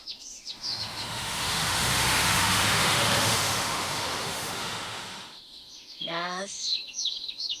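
A tractor-trailer pulling a bulk tanker trailer drives past: the engine and tyre noise swells over a couple of seconds, then fades away. Birds chirp before and after it.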